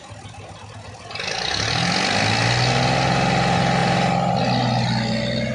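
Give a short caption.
Tractor diesel engine running while it pulls a trolley loaded with cotton stalks. The level changes abruptly several times.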